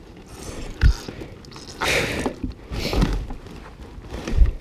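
Woven plastic sack rustling in a few short bursts as fish are put into it, with some dull knocks in between.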